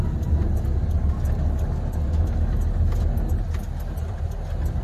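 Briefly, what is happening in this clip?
Semi-truck diesel engine, an International with a MaxxForce 13, running at low speed while the truck rolls slowly, heard from inside the cab as a steady low rumble.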